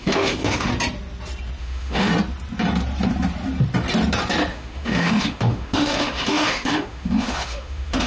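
Metal pots, bowls and a spoon clanking and clattering against each other as they are handled and stacked, a run of irregular knocks with brief ringing.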